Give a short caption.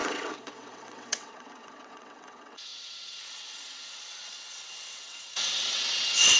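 Drill press running and boring into a hardwood block.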